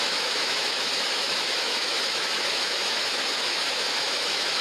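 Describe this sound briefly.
River water spilling over a low weir, a steady rushing and splashing that never lets up.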